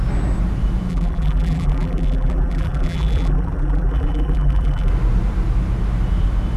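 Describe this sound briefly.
Steady low rumble of background noise with a light hiss, and a few faint, brief high tones coming and going.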